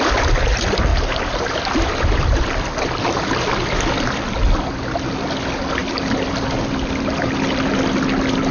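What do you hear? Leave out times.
River water rushing steadily.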